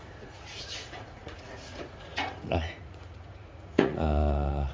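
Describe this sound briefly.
Metal top cover of a Denon PMA-390IV integrated amplifier being lifted off the chassis and handled.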